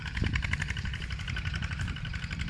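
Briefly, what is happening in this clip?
A small engine running steadily with a fast, even pulse.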